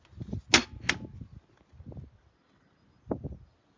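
Plastic toilet seat and lid being handled and lifted open: two sharp clacks about a second in, the first the loudest, among softer knocks, with a last pair of knocks near the end.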